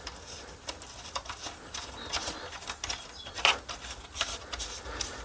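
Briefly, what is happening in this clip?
Irregular light clicks and taps of a hex key turning a small screw into the metal limit-switch bracket on a laser engraver's gantry, with hand-handling noise. A steady low rumble runs underneath.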